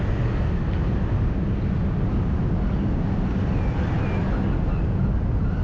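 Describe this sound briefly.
Steady low rumble of wind and road noise from a camera riding on a moving vehicle.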